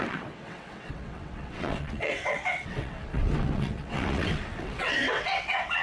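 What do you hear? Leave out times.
Thumps of a person throwing herself onto a hotel bed and landing on the mattress.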